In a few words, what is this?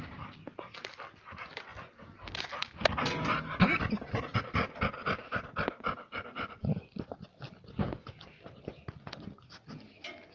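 dog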